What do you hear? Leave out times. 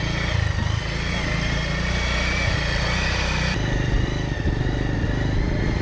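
A road vehicle's engine running steadily while riding along a road.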